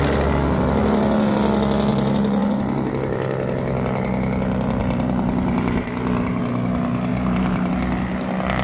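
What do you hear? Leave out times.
Diesel semi-truck's engine brake working on a steep downhill grade.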